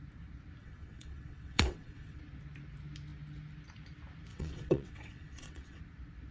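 Handling clicks and knocks from a small plastic pulley being pushed onto a tiny gear motor's shaft by hand: one sharp click about one and a half seconds in, then two knocks a few seconds later as a pair of slip-joint pliers is taken up to press the pulley home.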